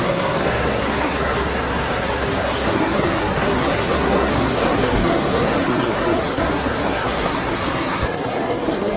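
Ocean surf washing over a shallow sandy beach: a steady rush of small breaking waves and foam.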